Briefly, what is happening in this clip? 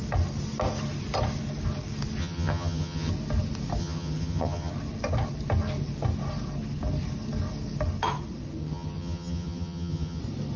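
Chopped onion and minced garlic sizzling in oil in a pan while a spatula stirs them, with sharp clicks and scrapes of the spatula against the pan.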